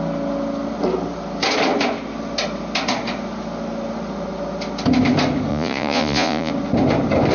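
Diesel engine of a road-rail excavator running steadily, with scattered knocks and metal clanks from track work. A loud, heavy clattering of repeated impacts starts about two thirds of the way in.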